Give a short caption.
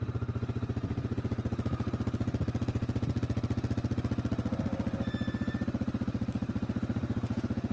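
ATV engine running continuously.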